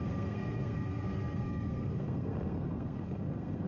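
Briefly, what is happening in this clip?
Helicopter heard from inside the cabin in flight.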